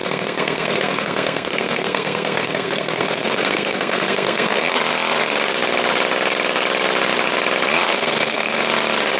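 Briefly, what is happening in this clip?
DLA 56cc single-cylinder two-stroke petrol engine of an RC model plane running on its first start. It idles with a rapid popping, is revved up briefly a couple of times.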